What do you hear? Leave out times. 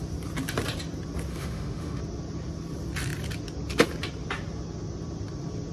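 Handling noise from a Suzuki M109R fuel pump assembly being worked into the fuel tank opening: a few scattered sharp clicks and knocks.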